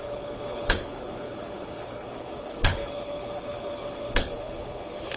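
Steady faint hum of a large electric motor run through a relay direction-control circuit, with three sharp single clicks about one and a half to two seconds apart, then a fainter double click near the end.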